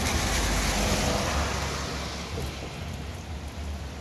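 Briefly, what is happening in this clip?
Steady rain with vehicles passing on a wet road.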